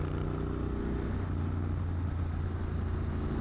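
Motorcycle engine running at a steady, fairly even speed while riding, with a rush of wind and road noise.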